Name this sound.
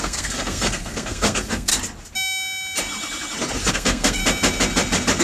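diesel engine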